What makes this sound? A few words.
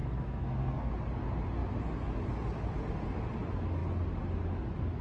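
train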